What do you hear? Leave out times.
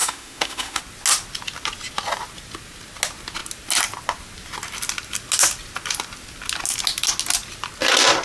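Clear plastic shrink wrap being picked at and torn off a cardboard box: scattered sharp crackles and clicks.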